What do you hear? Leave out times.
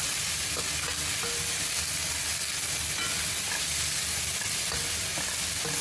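Shredded cabbage and meat sizzling in a stainless steel wok as they are stir-fried.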